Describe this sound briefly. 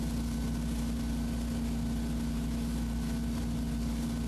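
A boat's engine running at a steady speed, a constant low hum with one strong held tone, over the steady rush of its churning wake.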